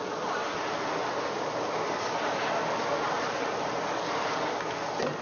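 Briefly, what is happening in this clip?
Hand-held butane blowtorch hissing steadily as its flame sears sauced meat skewers in a foil tray on a grill.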